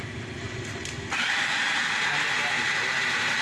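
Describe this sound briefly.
Electric hand blender on a beaker jug running, blending milkshake into a banana and protein paste.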